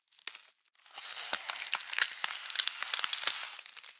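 Dense rustling and crackling with many sharp clicks, starting about a second in and dying away near the end.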